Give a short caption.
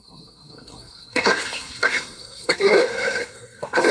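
A metal ladle stirring and scraping vegetables in an aluminium pot as they fry, with a light sizzle. The scrapes come in irregular strokes with short pauses between them.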